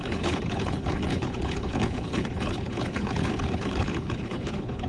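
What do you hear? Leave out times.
Electric mobility scooter driving along rough asphalt: a steady motor whine over the rumble of the tyres, with scattered rattles and clicks from the scooter.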